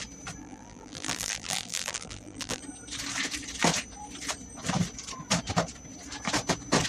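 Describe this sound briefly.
Kitchen knife slitting the packing tape along a cardboard box, in a series of irregular scraping strokes with some sharp clicks.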